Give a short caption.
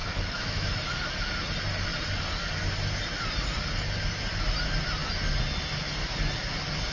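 FDM 3D printer running a print: stepper motors buzzing and whining in short, changing bursts as the head and bed make small moves, over the steady hum of the part-cooling blower fan.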